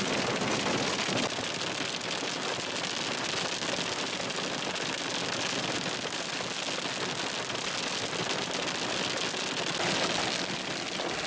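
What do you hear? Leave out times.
Hail and heavy rain pelting down, a dense, steady clatter of countless stones and drops striking. Its loudness steps up or down a few times.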